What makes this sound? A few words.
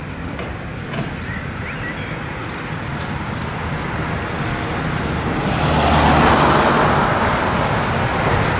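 car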